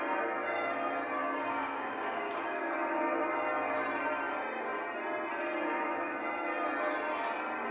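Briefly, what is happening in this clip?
Change ringing on a ring of church bells: a continuous, even run of bell strokes with no break.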